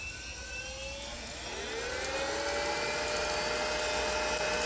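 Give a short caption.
Eppendorf 5424 microcentrifuge with its FA-45-24-11 rotor spinning up.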